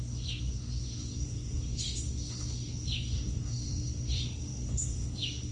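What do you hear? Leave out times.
Small birds chirping.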